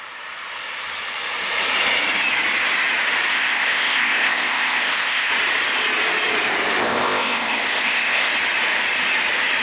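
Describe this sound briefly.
Electric trains passing at speed on an overhead-wired main line.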